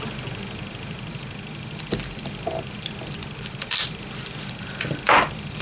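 Clear acrylic stamp block handled on a craft desk: a few faint clicks, then two sharp clacks about three and a half and five seconds in, the second louder, as the block is taken off the freshly stamped card and put down.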